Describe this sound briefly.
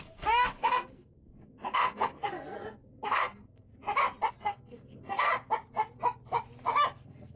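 Chickens clucking: a string of loud, short, high calls, about sixteen in all.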